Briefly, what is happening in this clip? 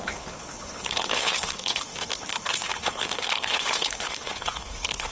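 Steady high chirring of insects throughout.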